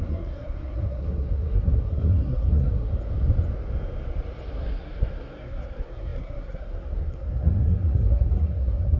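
Airport apron noise around a parked Boeing 787: a low, uneven rumble that swells and eases, under a steady mechanical hum, with faint high ticks now and then.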